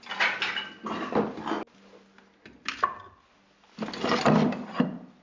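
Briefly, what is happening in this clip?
Split firewood logs being stacked by hand into a wood stove's firebox: an irregular run of hollow wooden knocks and clatters as logs are set down against each other and on the stove's metal.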